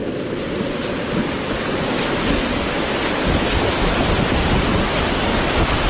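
Whitewater rapid rushing and churning close around a kayak, a steady dense hiss of broken water that grows a little louder in the second half.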